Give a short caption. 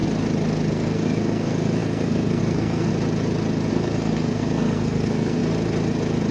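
A peque-peque boat's small single-cylinder long-tail engine runs at a steady, unchanging speed and pitch while the boat travels upriver or downriver.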